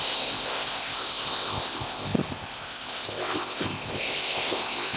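Sea waves washing onto a sandy beach, with wind buffeting the microphone.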